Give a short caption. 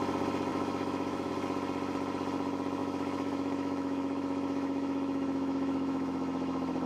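Straight-piped exhaust of a tuned Nissan GT-R R35's twin-turbo V6, idling steadily.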